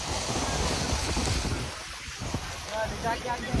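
Wind buffeting the microphone over the wash of the sea, with faint voices of people around near the end.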